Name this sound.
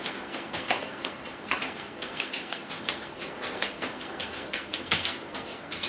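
footsteps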